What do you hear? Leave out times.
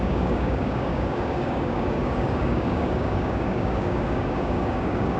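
Riverboat's diesel engine running during a docking manoeuvre.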